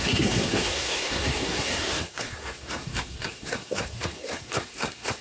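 Outdoor ambience, then from about two seconds in, a coconut half scraped against the serrated blade of a hand coconut scraper, grating the flesh in quick regular strokes, about four a second.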